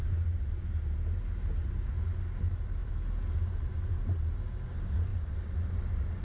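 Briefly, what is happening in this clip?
Low, steady rumble of an off-road vehicle's engine and tyres moving slowly over a rocky mountain trail.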